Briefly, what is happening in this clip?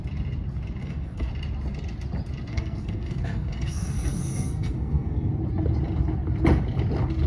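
Small narrow-gauge field-railway steam locomotive running past on its track: a steady low rumble that grows louder as it nears.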